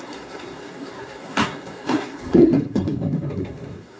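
Close, wet mouth sounds of eating soft boiled yam in sauce by hand. There are sharp smacks about one and a half and two seconds in, then a louder stretch of chewing in the second half.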